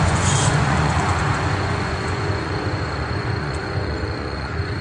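A motor vehicle's engine and road noise passing and fading away, with a thin steady high tone throughout.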